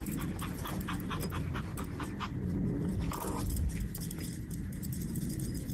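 Shiba Inu puppy panting, with many quick, irregular clicking mouth noises.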